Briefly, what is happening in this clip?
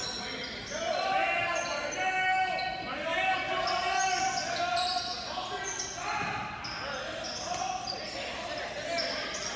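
Basketball being dribbled on a hardwood gym floor, with players, coaches and spectators calling and shouting in the gymnasium.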